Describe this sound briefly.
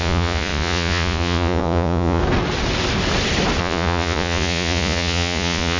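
Loud, steady wind rush buffeting the microphone of a sport motorcycle at high speed, with the engine's drone underneath, its pitch drifting slowly up and down.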